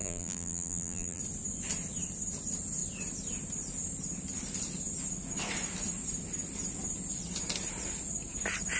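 A steady high-pitched insect drone, like crickets, with a few faint clicks and knocks of small plastic toy vehicles being moved on a wooden bench.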